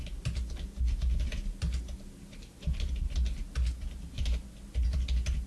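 Typing on a computer keyboard: quick runs of key clicks separated by short pauses between words.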